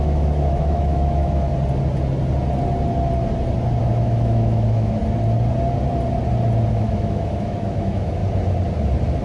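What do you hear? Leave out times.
A NABI 42 BRT transit bus heard from inside while under way: a low engine drone with a drivetrain whine that rises and falls with speed.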